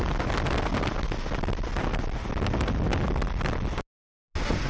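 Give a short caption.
Loud wind buffeting on the microphone together with the road noise of a moving car.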